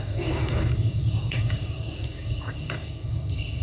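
Pliers prying at the metal casing of a used dry-cell battery: a few faint clicks and scrapes, the sharpest about one and a half seconds in.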